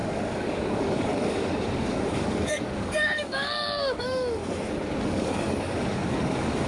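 Long freight train of enclosed autorack cars rolling past a grade crossing: a steady, continuous rumble and rattle of cars and wheels on the rails.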